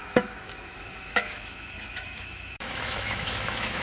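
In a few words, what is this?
frying onions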